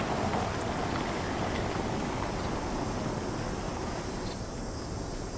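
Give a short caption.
A car driving slowly up a paved driveway.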